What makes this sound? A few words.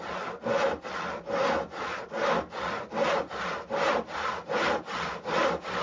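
handsaw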